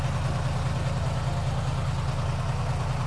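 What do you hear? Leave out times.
Heavy diesel truck engine idling, loud and steady, with the knocking clatter of a big diesel.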